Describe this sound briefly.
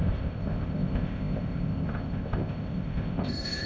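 Wind buffeting a bike-mounted camera's microphone while riding along a road, a steady rumble and hiss with passing traffic noise.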